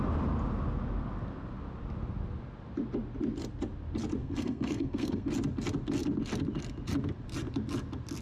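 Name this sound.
hand tools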